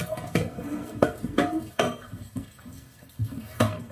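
Tap water running into a stainless steel sink while a frying pan is scrubbed and handled, with repeated sharp clanks of pans and dishes against the sink at irregular intervals, the loudest near the end.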